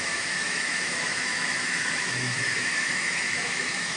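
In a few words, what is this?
hiss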